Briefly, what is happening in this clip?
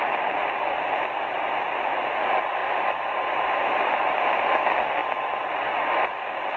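Shortwave receiver hiss: band noise on the 20-metre amateur band in the DeepSDR 101 receiver's sideband audio, with no station coming through.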